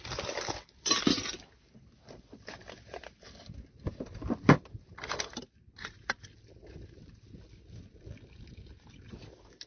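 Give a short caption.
Plastic lids being pressed onto filled plastic drink cups and the cups handled on a metal cart counter.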